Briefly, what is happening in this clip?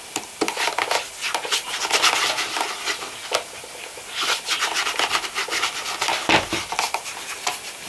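Hands working over a leather shoe during shoe care: irregular scratchy rubbing strokes, with scattered sharp taps and knocks as the shoe and tools are handled.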